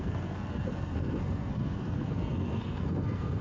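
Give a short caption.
Road traffic passing close by: trucks and cars driving past with steady engine and tyre noise.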